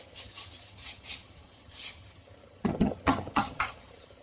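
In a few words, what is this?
sponge dabbing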